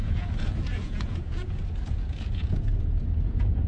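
Cabin noise of a Mazda 3 SP25 on the move: a steady low rumble from its 2.5-litre four-cylinder engine and the tyres on the road.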